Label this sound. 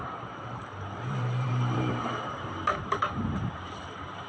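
baby walker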